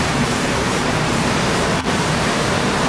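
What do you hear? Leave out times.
Steady rushing noise with a faint low hum underneath, from the engines and churning water of motor yachts cruising past.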